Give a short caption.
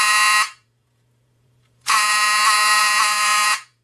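Spectronics-branded 7002T-24 mechanical fire alarm horn sounding a loud, steady horn tone.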